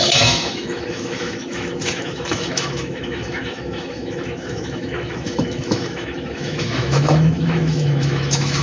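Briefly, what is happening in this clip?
Scattered clinks and taps of utensils and food against a ceramic plate as a sandwich is put together, over a steady background hum.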